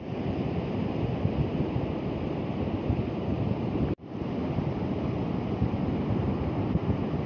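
Ocean surf breaking, with wind buffeting the microphone: a loud, steady rushing noise that drops out briefly about three and a half seconds in.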